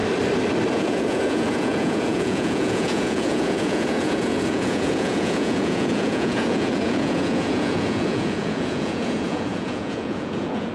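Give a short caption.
Freight cars of a Kansas City Southern train rolling past, with steady rumble and wheels clacking over the rail joints.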